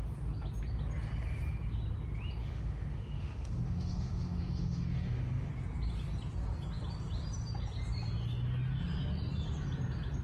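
Small birds chirping off and on over a steady low background rumble.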